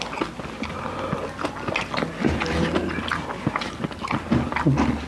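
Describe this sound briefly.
Close-miked mouth sounds: scattered lip smacks and chewing clicks.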